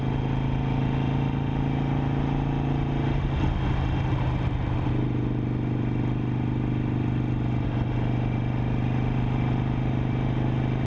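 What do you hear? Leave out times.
Harley-Davidson Iron 883's air-cooled 883 cc V-twin engine running steadily under way on the road.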